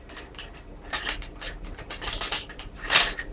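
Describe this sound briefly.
Irregular sharp clicks and clacks of small metal and plastic parts of a WE M4 gas-blowback airsoft rifle being handled and fitted together, about a dozen in all.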